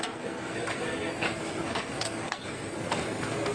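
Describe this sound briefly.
Metal spatulas clacking and scraping irregularly as they chop katakat on a large flat griddle, over a steady sizzle of frying meat. This is the clatter that gives katakat its name.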